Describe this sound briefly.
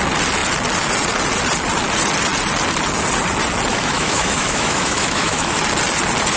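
Express passenger train running at speed: a steady loud rush of wheel-on-rail noise and wind from the open coach door.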